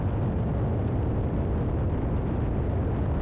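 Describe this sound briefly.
Biplane's engine and propeller running steadily in cruising flight, a loud low drone mixed with the rush of wind over a tail-mounted camera.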